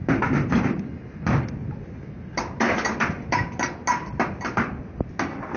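A series of sharp clicks and knocks, about a dozen and irregularly spaced, the loudest about two and a half seconds in. They come from shear-connector studs and ceramic ferrules being handled and knocked against the steel deck.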